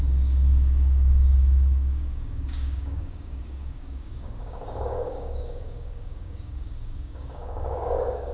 Antalieptė, Lithuania, in the well
some well at pumping station. I have managed to put my microphones into it...